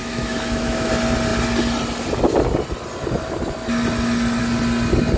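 Outdoor air-conditioner condenser unit running with a steady hum that drops out briefly midway, with wind rumbling on the microphone.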